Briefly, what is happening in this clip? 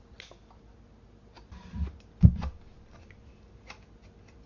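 Scattered light clicks and metallic ticks from a thin rolled titanium stovepipe sheet being handled.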